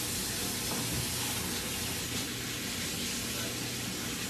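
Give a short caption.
Kitchen faucet running into the sink while hands are washed.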